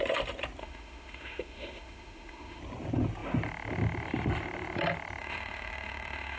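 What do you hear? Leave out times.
Plastic zip-top food bags being handled, crinkling and rustling in irregular bursts.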